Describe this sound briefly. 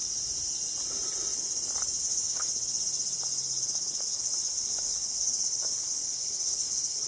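Steady, high-pitched chorus of insects, with a few faint ticks.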